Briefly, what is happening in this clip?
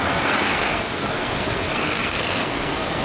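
Ragdoll cat purring softly while a wire pin brush is drawn through its fur.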